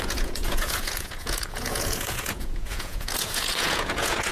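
Sheets of junk-journal paper rustling and crinkling as they are handled and folded, with irregular soft crackles.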